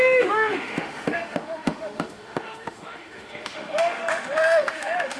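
Spectators shouting and cheering a run-scoring hit, with scattered hand claps. A loud shout comes at the start, then claps, then more calls from about four seconds in.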